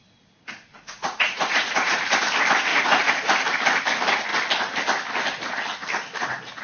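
Audience applauding: many hands clapping, starting about half a second in, swelling quickly, and dying away near the end.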